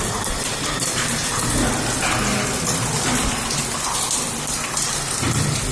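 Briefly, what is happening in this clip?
Water drops pattering in a wet cave, many small irregular taps over a steady hiss.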